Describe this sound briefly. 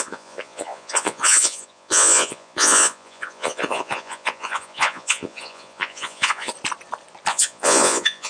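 Close-miked crunching and chewing of a crispy fried snack, with many small crackling bites.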